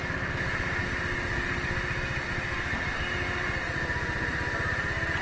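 Small Honda motorcycle engine idling steadily.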